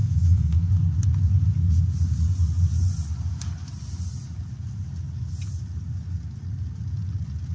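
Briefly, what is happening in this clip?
Low road and tyre rumble inside the cabin of a BYD Seal electric sedan as it drives, with no engine note.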